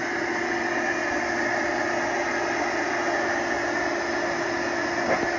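Homemade bee vacuum running with a steady motor drone and a held hum, and a single short knock near the end.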